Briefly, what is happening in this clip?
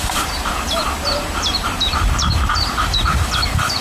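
Dogs panting and whining softly as they sniff and circle each other.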